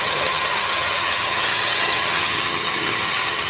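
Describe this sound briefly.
Electric countertop blender running at speed, blending a mango shake.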